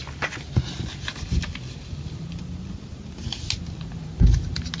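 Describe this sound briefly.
Sheet of origami paper being handled and folded by hand: irregular crisp crinkles, rustles and creasing strokes in short clusters with pauses between, as the paper is turned over and pressed flat against the tabletop.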